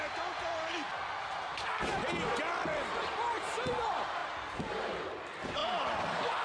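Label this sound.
body slam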